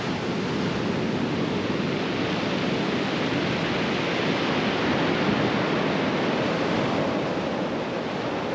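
Heavy ocean surf washing onto the beach in a steady rush, swelling to a peak midway and easing off again: a rough sea with many waves.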